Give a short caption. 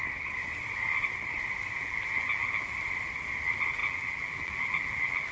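A dense chorus of many frogs croaking at once, a steady unbroken mass of calls with no pauses.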